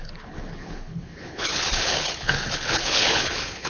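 Tissue paper rustling and crinkling as it is pulled back by hand from a packed jersey, starting about one and a half seconds in and running for about two seconds.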